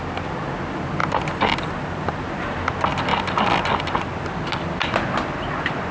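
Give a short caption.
Quail dust-bathing in a plastic basin of sand.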